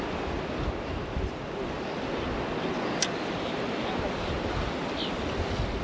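Wind gusting on the microphone over the steady wash of ocean surf, with a single sharp click about three seconds in.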